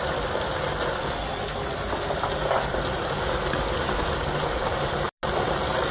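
Sliced pork frying in a large aluminium pot on a gas stove: a steady sizzle, with a few faint clicks as ingredients are tipped in from a plate. The sound cuts out for a split second near the end.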